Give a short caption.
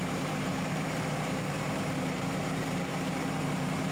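Farm tractor's diesel engine running at a steady speed, heard from inside its cab as a constant hum.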